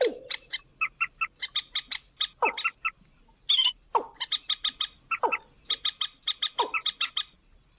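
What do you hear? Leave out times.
Looped bird-lure recording of rail calls, mandar (moorhen) and ayam-ayaman (watercock).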